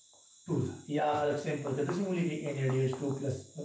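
A man speaking in a lecture. Talk starts about two-thirds of a second in and runs almost to the end, over a faint, steady high-pitched whine that continues through the pauses.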